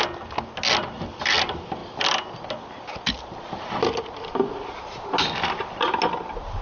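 Socket ratchet clicking in repeated short strokes, roughly one or two a second, as it unscrews the anode rod from an RV water heater tank.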